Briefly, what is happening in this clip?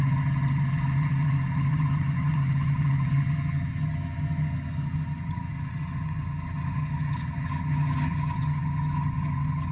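A road vehicle's engine running at speed, with wind and road noise.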